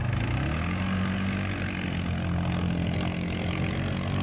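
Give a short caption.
Quad ATV engine revving up and down repeatedly as the machine churns through water and broken ice, with splashing and clattering ice slabs.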